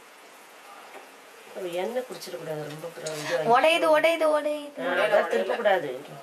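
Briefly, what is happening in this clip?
Bread pieces deep-frying in a pan of oil, a faint steady sizzle.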